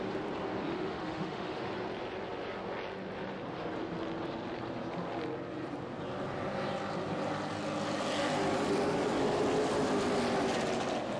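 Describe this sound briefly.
Pro Truck race trucks' engines running flat out in a pack, their pitch rising and falling as they pass.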